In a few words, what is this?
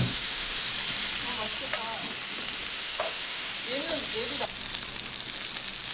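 frying meat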